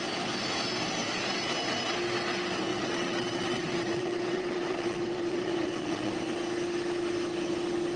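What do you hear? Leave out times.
Boeing 747-400 jet engines running steadily with a loud whine as the airliner taxis and lines up.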